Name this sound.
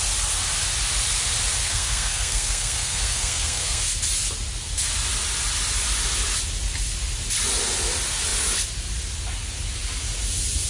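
spray gun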